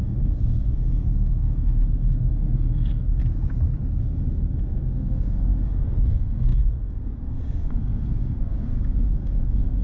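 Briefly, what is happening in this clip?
Steady low rumble of a car driving, engine and road noise.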